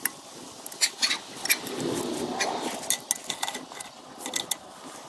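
Gearbox being worked into line with the engine: irregular light metallic clicks and knocks, with a stretch of scraping about one and a half to three seconds in.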